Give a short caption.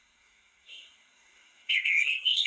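Orange-headed thrush singing.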